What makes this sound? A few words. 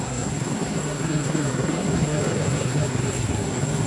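motor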